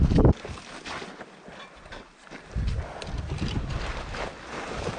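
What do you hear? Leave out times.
Wind buffeting the microphone, with footsteps crunching on a pebble beach.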